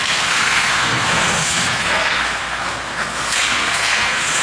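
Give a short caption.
Ice hockey play: skate blades scraping and carving on the ice in a steady noisy hiss, with a few sharp knocks of sticks and puck.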